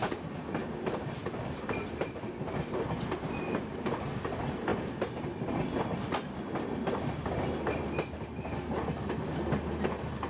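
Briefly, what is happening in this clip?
Rajdhani Express LHB passenger coaches rolling past, the wheels clattering over rail joints over a steady rumble.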